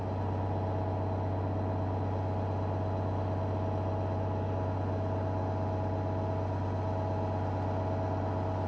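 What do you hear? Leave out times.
Tractor-driven diet feeder mixer running steadily: the tractor engine and the PTO-driven vertical augers turning a load of feed make a steady mechanical hum.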